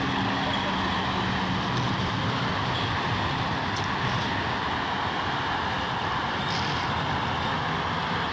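Steady road traffic noise with a low engine hum underneath, and a few faint clicks.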